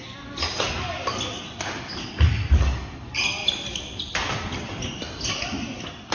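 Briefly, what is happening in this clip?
Badminton rally: rackets striking the shuttlecock in sharp cracks at irregular intervals.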